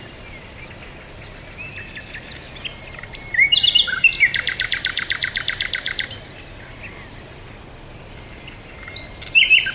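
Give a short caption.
Birds singing.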